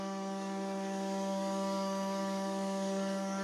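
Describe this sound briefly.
Table-mounted router spinning a 45-degree lock miter bit, running with a steady whine.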